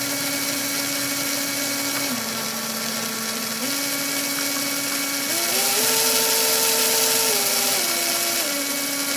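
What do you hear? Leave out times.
Small Lego electric motor whining as it turns a Lego Technic model of the VW Beetle flat engine on a dyno, over a steady hiss.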